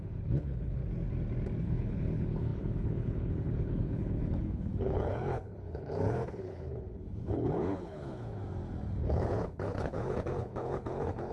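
Vehicle engines running with a steady low rumble, with engines revving up and down several times in the middle and again from about nine seconds in.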